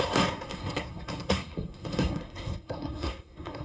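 Handling noise from a collapsible softbox being opened out and fitted onto a light stand: irregular rustling of the fabric and light knocks, the loudest about half a second in.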